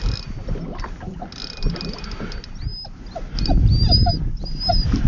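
A dog whining and whimpering in short, high, repeated cries, excited at a fish being reeled up beside the boat. Under it a fishing reel is cranked in bursts, and a low rumble sets in about halfway through.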